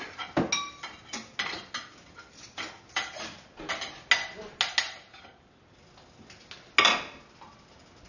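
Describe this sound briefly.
Glass canning jars, metal lids and spoons being handled on a kitchen counter.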